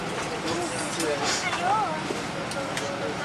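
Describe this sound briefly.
Steady airliner cabin noise, with low voices and a few sharp clicks and rustles.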